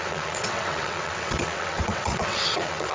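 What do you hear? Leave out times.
Computer keyboard keystrokes as a filename is typed.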